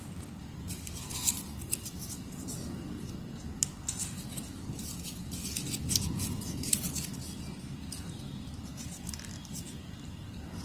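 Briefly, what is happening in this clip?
Folded paper units of a 3D modular origami model rustling and crackling under the fingers, with scattered short clicks as the pieces are handled and pressed, over a faint steady low hum.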